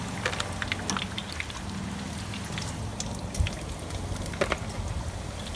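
Chicken wings deep-frying in hot peanut oil in a wok: a faint steady sizzle full of small crackles and pops, with a couple of louder pops about halfway through, over a low steady hum.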